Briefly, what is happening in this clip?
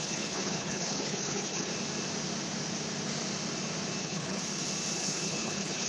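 Two-torch gantry submerged-arc beam welding station running: a steady, even hiss over a low hum, with a faint thin high whine at times.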